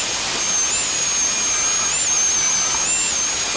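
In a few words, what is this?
compressed air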